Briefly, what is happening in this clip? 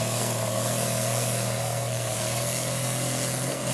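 Farm tractor's diesel engine running at full throttle under heavy load, dragging a tractor-pulling sled.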